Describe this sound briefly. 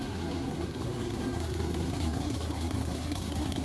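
Dragster engine running loudly at a low idle while the car rolls slowly. The engine speed dips, rises and settles a few times.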